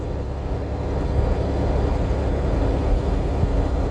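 Semi-truck cab noise while driving: a steady low drone of the engine and road, a little louder after the first second.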